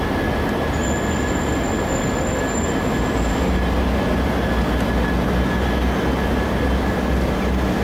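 Freight train rolling past on the rails: a steady rumble that grows a little heavier about halfway through, with a faint steady high whine over it.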